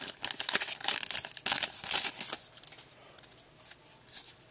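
Trading-card pack wrapper crinkling in the hands in quick crackly bursts for about two and a half seconds, then dying down to faint handling noise.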